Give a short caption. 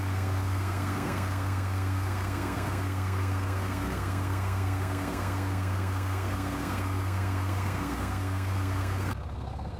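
A boat's engine running hard underway, a loud steady low hum mixed with the rushing of water and wind.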